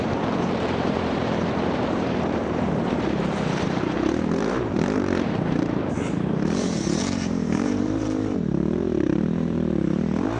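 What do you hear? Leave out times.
Dirt bike engine running hard while being ridden, its pitch rising and falling again and again with the throttle.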